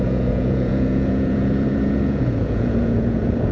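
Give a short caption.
BMW R1250GS Adventure's boxer-twin engine pulling steadily as the motorcycle gathers speed on the open road, with wind and road noise around it. The engine note climbs slowly.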